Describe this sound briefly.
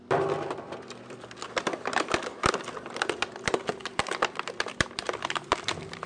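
Homemade plastic shredder running: its motor and gearbox hum steadily with the blades empty.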